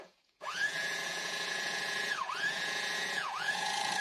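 Revo Model DA portable bag-closer sewing machine's electric motor running a chain stitch through a woven plastic bag, as a test stitch after the thread tension was loosened. A short burst at the start falls in pitch. Then about half a second in a steady whine begins, dips in pitch twice, and cuts off at the end.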